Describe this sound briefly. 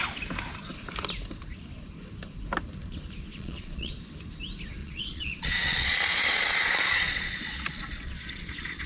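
Forest ambience.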